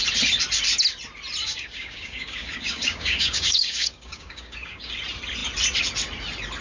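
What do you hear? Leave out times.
A mixed aviary of small finches and parakeets chirping and calling, many short overlapping chirps all the way through.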